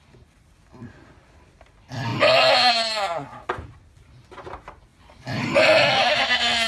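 Alpine goat doe in labour, a kid's head emerging, bleating loudly twice in long drawn-out cries, each about a second and a half and falling in pitch at the end: the calls of a doe straining to deliver.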